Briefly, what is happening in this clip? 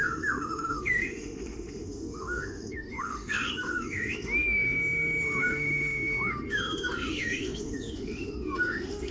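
A caged white-eye (pleci) singing in the fast, chattering kriwik style: quick twittering chirps broken by three long steady whistles, with two stretches of very rapid high trills.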